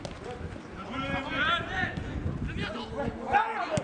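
Men shouting and calling out to each other during a football match, with one raised call about a second in and another near the end.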